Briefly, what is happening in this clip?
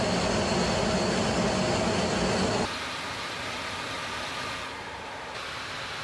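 Steady in-flight cockpit noise of a B-52 bomber, from its eight jet engines and the airflow, with a faint steady whine.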